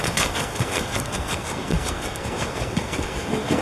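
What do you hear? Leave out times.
Hoofbeats of an Arabian mare cantering on a lunge circle over a sand-and-gravel arena.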